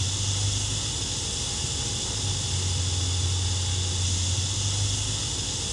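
TIG welding arc burning steadily on titanium tubing: an even hiss over a low hum.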